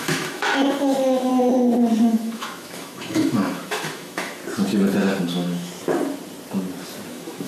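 A small child's wordless vocalising, in two stretches, over sharp clicks and taps of a plastic spoon scraping a plastic yogurt pot.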